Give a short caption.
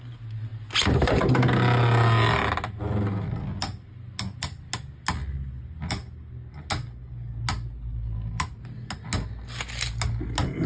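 Two Beyblade Burst spinning tops clash in a plastic stadium, giving sharp, irregular clicks throughout.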